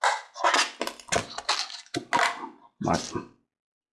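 Short bursts of indistinct talking mixed with sharp clicks and crackles of thin plastic being handled.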